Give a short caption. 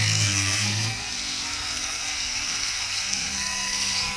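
Handheld power grinders grinding the edge of a fibreglass boat hull.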